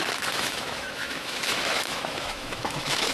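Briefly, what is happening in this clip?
Dry leaves and twigs rustling, with light clicks, as hands work a wire snare on the forest floor; insects buzz steadily in the background.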